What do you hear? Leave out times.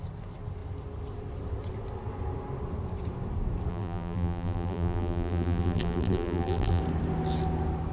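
Metal hand tools clicking and clattering on the engine top as ignition coils and spark plugs are removed.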